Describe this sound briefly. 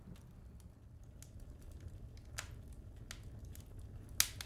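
Wood fire crackling, with scattered sharp pops over a steady low rumble.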